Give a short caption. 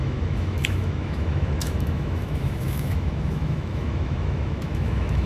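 Steady low rumble of background noise.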